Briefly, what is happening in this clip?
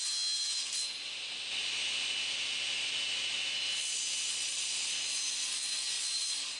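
Table saw running steadily.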